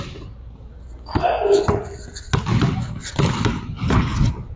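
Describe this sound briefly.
Basketball dribbled on a hardwood gym floor: a run of sharp, irregular bounces during one-on-one play.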